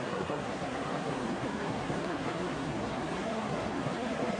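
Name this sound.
bullet train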